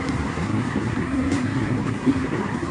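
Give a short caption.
Steady low outdoor rumble with no distinct events, the kind of background noise a walking microphone picks up outdoors.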